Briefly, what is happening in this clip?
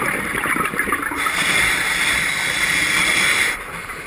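A scuba diver's breathing through a regulator, heard underwater through a camera housing: gurgling exhaled bubbles that swell and fade.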